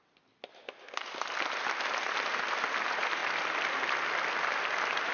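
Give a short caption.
A concert audience breaking into applause.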